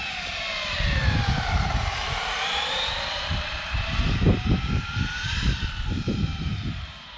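Traxxas Slash 4x4 RC truck's brushless electric motor and drivetrain whining on asphalt. The whine dips in pitch, climbs back up as the truck speeds up, then falls away near the end. A gusty low rumble runs underneath.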